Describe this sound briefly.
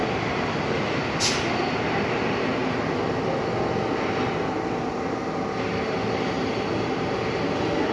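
New York City subway R62A train running, a steady rumble with a few held tones.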